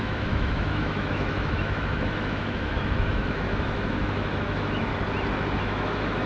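Kubota MX5400 tractor's four-cylinder diesel engine running steadily as it pulls a land plane along a dirt and gravel driveway.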